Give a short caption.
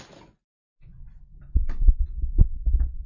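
Desk handling noise.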